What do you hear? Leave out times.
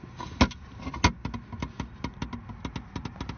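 Irregular small clicks and knocks.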